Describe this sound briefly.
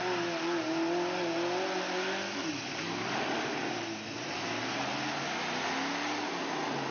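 Off-road rock buggy's engine revving up and down under load as it crawls and climbs.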